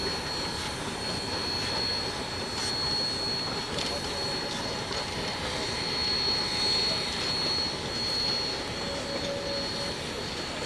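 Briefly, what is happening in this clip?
Narrow-gauge steam locomotive Rio Grande Southern #20, a 4-6-0, rolling past slowly with its freight train: a steady rumble and hiss of the engine and cars moving along the track, with a thin high whine held throughout and a few faint clanks.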